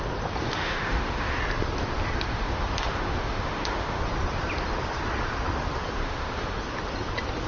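A crow cawing twice, short calls just after half a second in, over scattered sharp crackles from a small wood fire burning in a folding stove and a steady low rumble.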